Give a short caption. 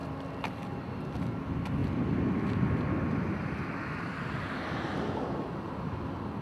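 Outdoor road-traffic rush with wind on the microphone; a vehicle passes.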